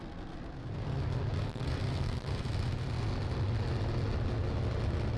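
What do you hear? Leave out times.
Starship SN10's three Raptor engines during ascent.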